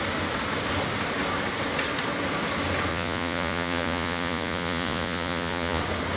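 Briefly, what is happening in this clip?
Large Cat 385BL hydraulic excavator working, its diesel engine running steadily with the pitch drifting up and down as the hydraulics take load, amid general construction-site machinery noise.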